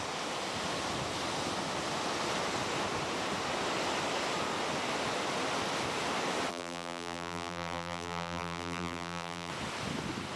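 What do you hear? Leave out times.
Ocean surf breaking and washing up a sandy beach, a steady rushing wash, with wind gusting on the microphone as low buffeting.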